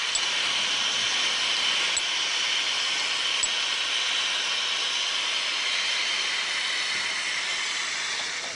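Steam hissing steadily from a steam engine, with three sharp clicks in the first few seconds.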